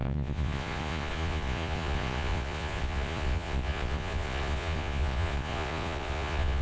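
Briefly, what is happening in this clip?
Train running at speed, heard from on board: a steady low rumble with wind buffeting the microphone.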